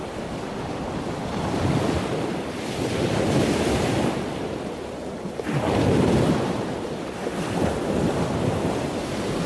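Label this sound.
waves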